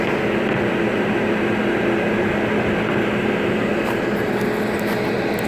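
Kitchen range hood fan and a small personal fan running with a steady hum, and a couple of faint clicks about half a second in and near the end.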